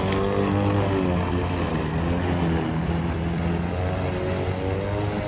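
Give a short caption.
Greenworks corded electric lawn mower running while it cuts tall grass, a steady motor hum whose pitch repeatedly dips and recovers as the blade meets thicker patches of grass.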